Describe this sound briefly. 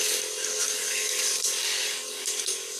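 Electric knapsack sprayer's pump humming steadily while the wand hisses out a spray of herbicide, with scattered sharp clicks and rustles of stalks and weeds.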